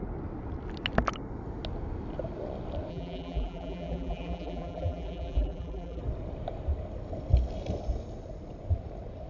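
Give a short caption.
Seawater heard at and under the surface, muffled: sloshing and gurgling stirred by a swimmer.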